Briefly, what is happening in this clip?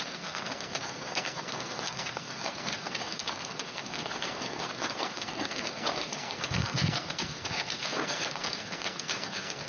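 Pony's hooves falling on a sand arena at a walk: a quiet, uneven run of soft footfalls and small crunching clicks.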